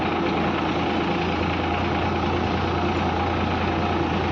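Farm tractor's diesel engine running steadily under way, heard from the driver's seat close to the upright exhaust.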